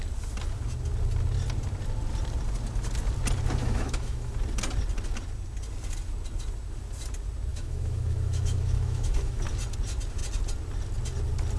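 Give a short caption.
A 351 Windsor V8 exhaust running through a Flowmaster Delta Flow 50 series single-inlet, dual-outlet muffler, heard as a deep drone inside the van's cabin. The drone swells and eases a few times, with scattered clicks and rattles from the interior.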